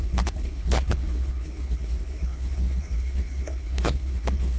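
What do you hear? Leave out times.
Wind buffeting and road noise on a racing bicycle's mounted camera, a steady low rumble.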